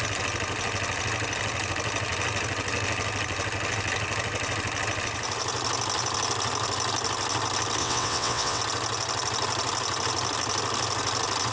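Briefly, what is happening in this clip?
Antique Krauss, Mohr & Co. toy hot air engine running steadily, a fast even mechanical clatter of its piston, linkage and flywheels as it drives a toy mill through a spring belt.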